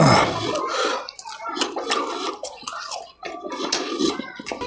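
Chewing and wet mouth sounds of eating fish curry by hand, with scattered small clicks as fingers pick at fish pieces on the plate. A loud short sound right at the start drops quickly in pitch.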